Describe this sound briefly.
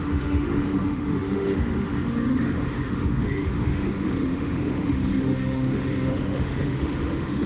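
A boat's engine running under way, with wind and water noise.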